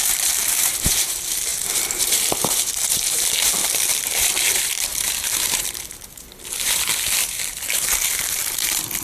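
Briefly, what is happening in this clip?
Plastic wrapping crinkling as it is handled and pulled off a fabric lampshade.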